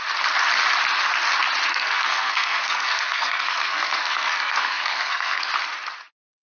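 Crowd applauding: a dense, steady clapping that cuts off shortly before the end, followed by a single faint click.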